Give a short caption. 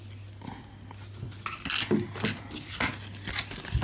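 Paper and cardboard packaging being handled: scattered rustles and small knocks.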